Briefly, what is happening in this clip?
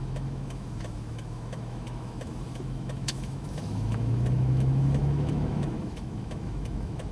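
Car engine and road rumble heard from inside the cabin while driving.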